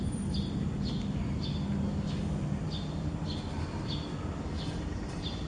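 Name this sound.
chirping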